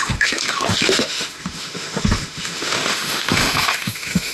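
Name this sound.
water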